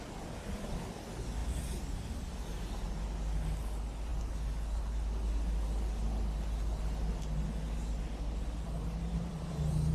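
Road traffic with a heavy vehicle's engine running close by: a steady low rumble that grows louder about one and a half seconds in.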